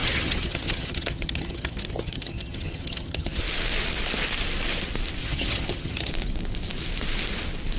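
Open fire crackling with many sharp pops, over a hissing that swells and fades every few seconds.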